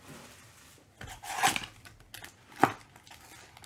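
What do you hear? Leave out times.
Plastic shrink wrap being torn and crumpled off a sealed trading-card box, in irregular crinkling bursts.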